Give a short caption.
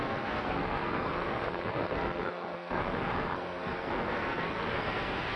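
Steady rushing wind noise on the onboard camera of a Cularis RC motor glider in flight.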